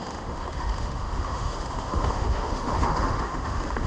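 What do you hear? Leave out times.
Mountain bike riding fast down a dry, rocky dirt singletrack: tyres on loose dirt and stones, and the bike rattling over bumps in a steady stream of small clicks. A constant low rumble of wind on the microphone runs beneath it.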